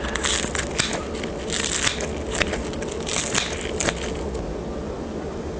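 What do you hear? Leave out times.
Kitchen scissors snipping through crispy fried gimmari, seaweed-wrapped glass-noodle rolls, giving a series of crunchy, crackling cuts.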